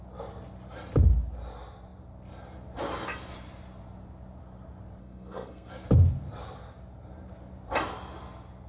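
Double kettlebell clean-and-jerk: two heavy thuds about five seconds apart as the pair of kettlebells and the lifter's body land, with hard, noisy breaths between them, over a low steady hum.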